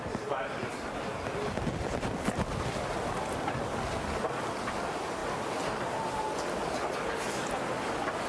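Audience chatter: many people talking at once in a steady babble, with a brief high tone at the very start.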